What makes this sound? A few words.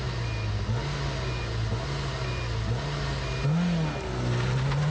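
rally car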